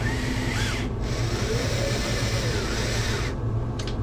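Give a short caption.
Electrical cable being pulled by hand through a wiring harness, rubbing and scraping against it, over a steady mechanical hum.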